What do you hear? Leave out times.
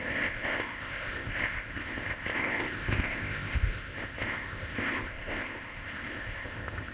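Dirt bike engine running under load on sandy single-track.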